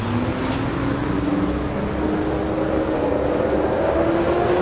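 MCW Metrobus with a Gardner diesel engine under way. The differential's whine rises slowly and steadily in pitch as the bus gathers speed, over the low, busy running of the engine.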